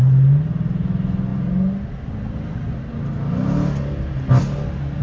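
Dodge Challenger R/T's 5.7-litre Hemi V8 accelerating hard at freeway speed, heard from inside the cabin. The engine and exhaust note starts loud and rises in pitch over about two seconds, then eases off and swells again briefly, with a single sharp click about four seconds in.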